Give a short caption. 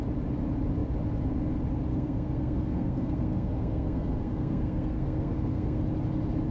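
Inside a tractor-trailer cab at highway cruising speed: a steady drone of diesel engine and road noise, with a constant low hum.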